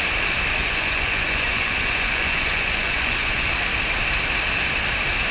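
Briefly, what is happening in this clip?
Small waterfall trickling and dripping off a mossy bank into a shallow rivulet: a faint, steady splashing hiss with scattered tiny drips.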